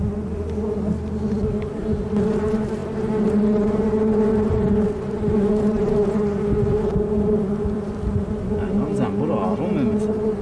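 Honeybees buzzing around an opened hive: a loud, steady, dense hum, with a few single bees whizzing close past near the end.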